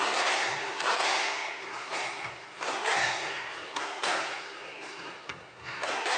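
Squash rally: the ball struck by racquets and smacking off the court walls, sharp hits about once a second, each with a ringing echo.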